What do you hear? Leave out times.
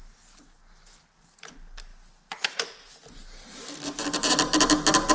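Long-handled socket wrench working the 2JZ's stuck 24 mm crank pulley bolt, with the crank held by the serpentine belt wrapped around the pulleys.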